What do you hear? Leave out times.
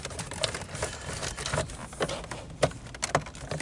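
Plastic centre-console and dash trim of a Honda Civic being worked loose by hand, with irregular clicks, knocks and creaks of panels and retaining clips throughout.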